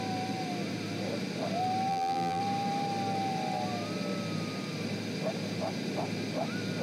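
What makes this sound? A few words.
canine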